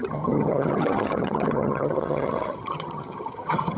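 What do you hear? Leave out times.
Scuba diver breathing through a regulator underwater.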